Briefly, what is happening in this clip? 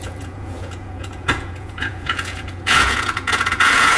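Cables and plugs being handled: scattered light clicks and rustles.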